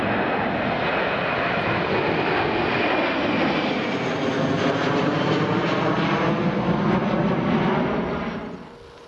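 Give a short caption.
Airbus A321's twin jet engines at go-around thrust as the airliner aborts its landing and climbs away overhead.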